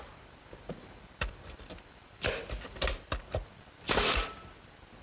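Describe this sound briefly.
Finish nailer firing 6-penny galvanized finish nails into wooden slats: about seven sharp shots at irregular intervals.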